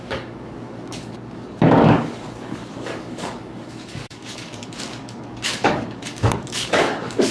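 A single thump about one and a half seconds in, then parchment paper rustling and crinkling in short bursts as it is handled and spread out on a countertop.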